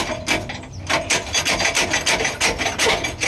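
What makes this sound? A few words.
block machine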